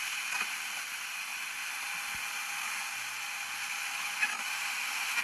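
Steady FM static hiss from a portable multiband radio's speaker as its tuning wheel is scrolled between stations, with a few faint brief blips of sound about two-thirds of the way in.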